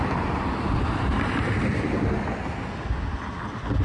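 Wind rushing over the microphone: a steady, noisy rumble strongest in the low end.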